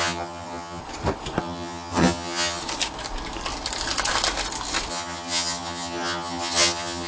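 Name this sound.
foil wrapper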